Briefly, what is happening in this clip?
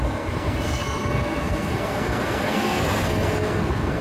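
A train passing over a level crossing, its wheels squealing on the rails in high, wavering tones over a steady rolling noise.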